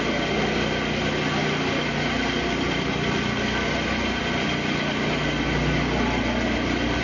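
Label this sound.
engine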